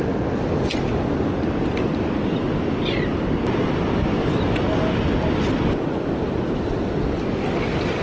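Steady wind buffeting the microphone over the wash of the sea, with one sharp click about a second in.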